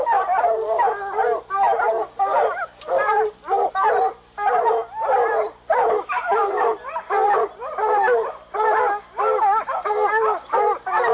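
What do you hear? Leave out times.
A pack of bear hounds barking and baying nonstop, several voices overlapping.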